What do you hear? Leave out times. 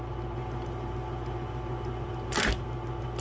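Brother Correct-O-Ball XL-I electric ball typewriter running with a steady low motor hum.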